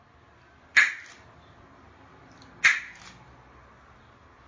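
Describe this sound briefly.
A boy's extremely loud tongue clicks.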